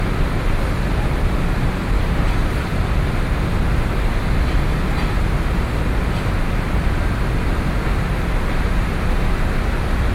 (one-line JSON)
{"title": "Chung Shan Creative Hub, Taipei - in the square", "date": "2014-02-06 13:18:00", "description": "Sitting in the square, Environmental sounds, Traffic Sound, Binaural recordings, Zoom H4n+ Soundman OKM II", "latitude": "25.06", "longitude": "121.52", "timezone": "Asia/Taipei"}